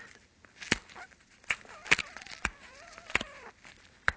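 About six light, sharp clicks and taps, irregularly spaced, as a stone knapping core is handled and turned in a leather lap pad.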